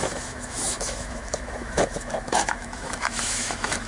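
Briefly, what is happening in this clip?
Handling noise from a metal Blu-ray steelbook case being opened and its discs handled: a run of scattered clicks, taps and light rustles.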